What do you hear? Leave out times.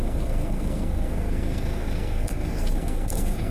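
Car moving slowly over a dirt road, heard from inside the cabin: a steady low engine and tyre rumble.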